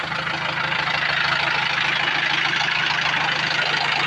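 Tractor diesel engine running steadily with an even firing beat, growing louder about a second in.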